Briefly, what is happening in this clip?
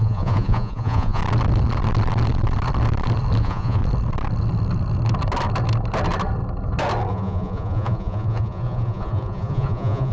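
Loud, steady wind and ride rumble on a bicycle-borne action camera rolling over brick pavers and rough trail, with frequent knocks from bumps.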